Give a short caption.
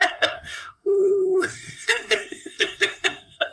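A woman laughing hard in rapid repeated bursts.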